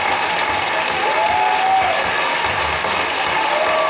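Audience applauding steadily, a dense clatter of clapping hands.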